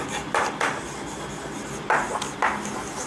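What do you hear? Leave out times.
Chalk writing on a chalkboard: short scratching strokes and taps at irregular intervals as letters are written.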